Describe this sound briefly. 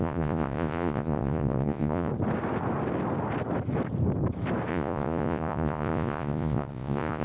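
Wind buffeting an action camera's microphone on a mountain bike ridden fast down a dusty dirt trail, mixed with the constant rumble and rattle of the tyres and bike over the rough, gravelly surface.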